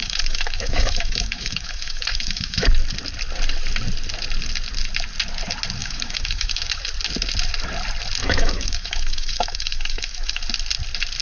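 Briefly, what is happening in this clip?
Underwater ambience picked up through a camera housing: a constant fine crackling and clicking.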